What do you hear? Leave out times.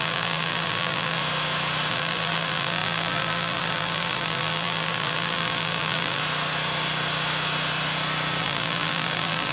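Generac 4000EXL portable generator's 7.8 hp engine running steadily on gasoline at an even, unchanging speed.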